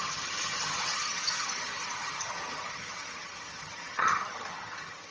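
Blended green salsa sizzling as it hits hot oil in a frying pan: a loud hiss that fades steadily as the pan cools under the sauce. About three and a half seconds in comes a single sharp knock as the plastic blender jar is tapped against the pan to empty it.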